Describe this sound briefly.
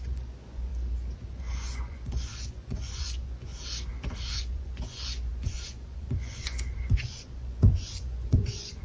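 Kneaded eraser dragged over the aged paper cover of a 1945 comic book to dry-clean surface dirt.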